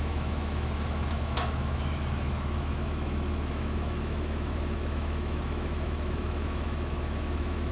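Outdoor air-conditioning condensing unit running steadily: the R-410A compressor humming with the condenser fan turning, the compressor back on after cooling let its tripped internal thermal overload reset. A single short click about one and a half seconds in.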